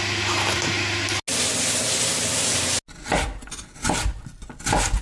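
Vegetable peeler scraping the skin off an orange squash, a steady scratchy hiss for about three seconds. Then a kitchen knife chops a vegetable on a wooden cutting board, about six sharp knocks over the last two and a half seconds.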